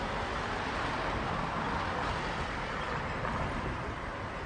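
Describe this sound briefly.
Steady city street traffic ambience: a continuous, even hum of passing cars and motorbikes, with no single event standing out.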